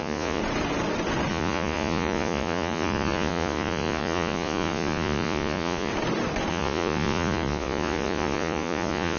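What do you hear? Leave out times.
Ground fireworks going off in a continuous, dense crackle of rapid bangs, steady and loud throughout.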